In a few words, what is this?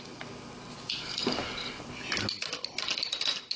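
model engine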